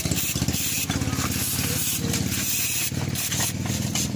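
Aerosol cleaner hissing from a spray can in repeated short bursts as it is sprayed onto the oil pan around the drain plug. An engine runs steadily in the background.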